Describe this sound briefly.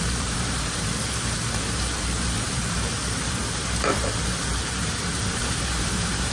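Meat, tomatoes and green peppers sizzling steadily in a frying pan on a gas hob, stirred with a spatula.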